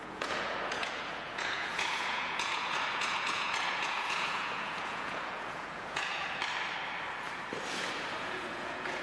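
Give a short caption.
Ice hockey skate blades scraping and hissing on the ice in swelling strokes, some starting abruptly, with scattered clicks and taps of sticks and puck.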